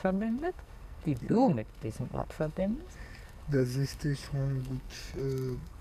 Kurpark Bad Hamm, Hamm, Germany - A romantic place...
Marcos takes us to his favourite place in Hamm… we are in the “Kurpark” of the spa “Bad Hamm”, sitting at a bench at the end of the pond, listening to the sounds around us… the people here, says Marcos are walking quietly and more slowly than elsewhere as if they were at a sacred place… and he adds a story, that once he has listened here at this place to familiar sounds from home…
Marcos führt uns an seinen liebsten Ort in der Stadt… im Kurpark von “Bad Hamm”, am Ende des Teiches… und er erzählt uns, dass er einmal hier ungewöhlichen und bekannten Klängen zugehört hat….